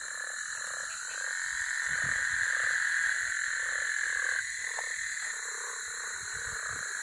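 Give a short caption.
A dense chorus of frogs calling, a steady, unbroken din of overlapping calls with many quick pulsed calls repeating beneath it.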